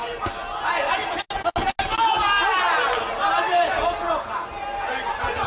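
Several people's voices talking and calling out over one another, with no words clear enough to transcribe. The sound drops out three times, very briefly, about one and a half seconds in.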